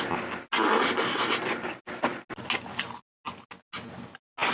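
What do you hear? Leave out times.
Slurping and chewing a spicy malatang mouthful, with noodles and soup, from a small bowl held at the mouth.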